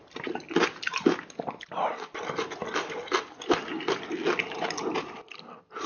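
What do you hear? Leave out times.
Close-miked eating.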